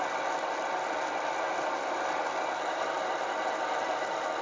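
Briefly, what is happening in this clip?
Mini metal lathe starting up suddenly and running steadily with its chuck spinning. It makes a constant mechanical hum with several steady whining tones.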